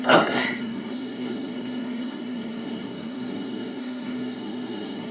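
Steady electrical hum in the recording: several fixed low tones sound together without change. A brief snatch of a man's voice comes just after the start.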